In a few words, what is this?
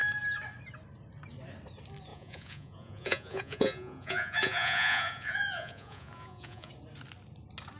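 rooster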